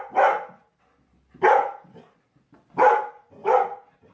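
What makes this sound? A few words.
dog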